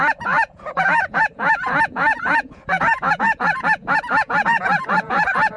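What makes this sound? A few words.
snow goose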